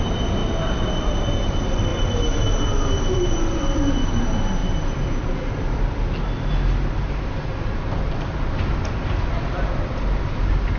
Willy-Brandt-Platz, Erfurt, Germany - Erfurt tram station ambience
Prominent onset, glides of tram wheels, people.
Recording gear: Zoom F4 field recorder.